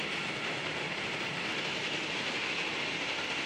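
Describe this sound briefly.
Freight train of railway tank wagons rolling past close by, with a steady loud clatter of wheels on the rails that does not let up.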